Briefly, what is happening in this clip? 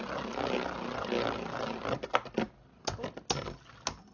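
Two Beyblade Burst spinning tops battling in a plastic stadium.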